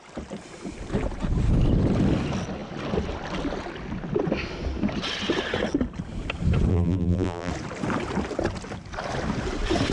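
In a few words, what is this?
wind and waves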